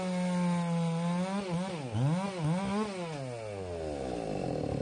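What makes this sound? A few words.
chainsaw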